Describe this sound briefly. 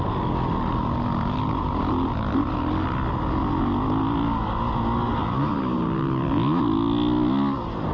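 Motocross dirt bike engine being ridden hard, revving up and down over and over as the throttle is worked.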